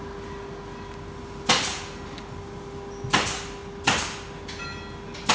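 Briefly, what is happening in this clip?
About seven sharp clacks at irregular intervals, one with each press on a roulette gaming machine's touchscreen as betting chips are placed, over a steady low hum.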